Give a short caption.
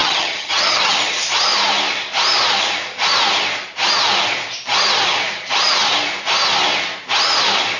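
Corded electric drill boring into a wooden board.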